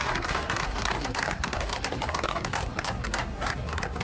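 Crowd applauding: a dense, irregular patter of many hand claps over a steady low rumble.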